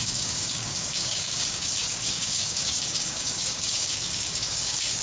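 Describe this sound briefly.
Steady patter of falling rain, with low rumbles that swell and fade a few times.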